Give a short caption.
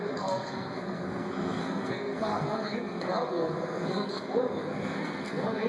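Electric 1/10-scale 2WD RC buggies racing on an indoor dirt track, a steady running noise of motors and tyres, with indistinct voices over it.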